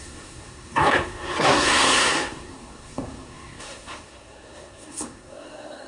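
Handling noise as an oak spoon blank is fitted between centres on a wood lathe: a knock, then a louder knock that runs straight into a short scrape of less than a second, and a few light clicks later on.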